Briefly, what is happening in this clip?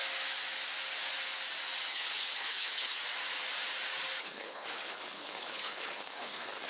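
Five-station round ultrasonic cleaning machine running: a steady, loud hiss with a high-pitched whine.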